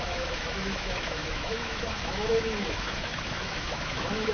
waterish areas, Shugakuin Imperial Villa, Kyoto - streams
gardens sonority
dark green lights, curves of water from all directions, liquid flow
Kyōto-fu, Japan, 1 November 2014, 15:41